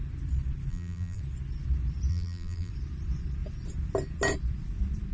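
A steady low rumble on the microphone, and about four seconds in, two quick metallic clinks as two forged steel X-Rhea knives are set down against each other on a wooden log.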